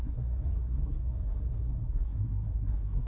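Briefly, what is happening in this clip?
A 2011 Renault car driving, with a steady low rumble of engine and road noise.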